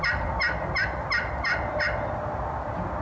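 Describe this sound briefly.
Glass pot turkey call with a walnut pot, played with a two-piece wooden striker.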